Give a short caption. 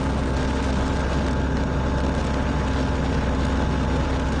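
Hirth 3202 two-stroke twin of an ultralight running steadily in flight, with its pusher propeller and wind rush in the open cockpit. It keeps running after a partial ignition failure, caused by a broken spade terminal on one ignition coil's wire.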